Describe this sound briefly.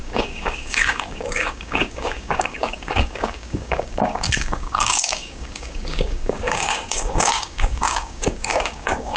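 A person biting into and chewing crisp churros, many sharp, irregular crunches following one another.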